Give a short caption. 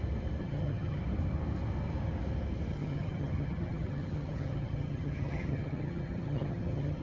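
Freight wagons, loaded coal hoppers and container flats, rolling steadily past over a level crossing: a continuous rumble of steel wheels on rail.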